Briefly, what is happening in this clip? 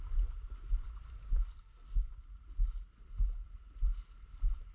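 Shallow seawater sloshing at a stand-up paddleboard.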